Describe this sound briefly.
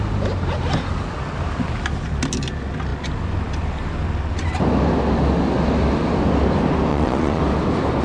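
Boat motor running at speed with a steady tone.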